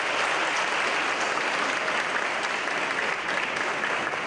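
Large audience clapping steadily.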